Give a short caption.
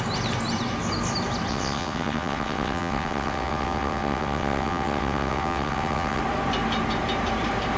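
Diesel engines of approaching GE ES44C4 freight locomotives rumbling steadily.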